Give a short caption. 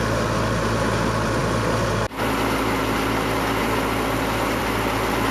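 Fiat 640 tractor's diesel engine running steadily under load, driving a wheat thresher, mixed with the thresher's own running noise.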